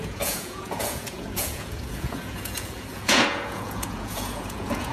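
A fire iron knocking inside a wood-fired stone oven: a few light clicks and knocks, then one loud, sharp clank about three seconds in that rings briefly.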